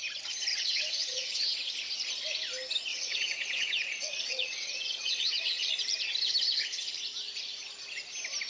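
Dense chorus of small birds chirping and twittering, with a soft low note repeating about every second and a half.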